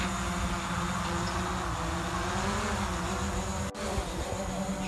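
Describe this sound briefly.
Hubsan Zino quadcopter drone flying: its propellers make a steady buzz over a low hum.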